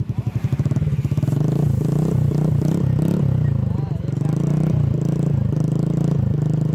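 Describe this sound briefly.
TVS Ntorq 125 scooter's single-cylinder four-stroke engine running through an aftermarket silencer held to the exhaust outlet, loud and shifting in pitch as the throttle is worked.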